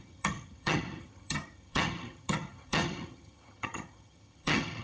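Small hammer striking a spinnerbait's metal blade to flatten it: about nine sharp blows, roughly two a second, each ringing briefly, with a short pause before the last one.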